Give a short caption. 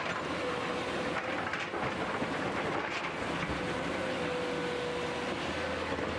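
JCB tracked excavator's diesel engine running steadily under load with a wavering whine, while its bucket digs into the rocky slope and loose stones clatter and knock as they tumble.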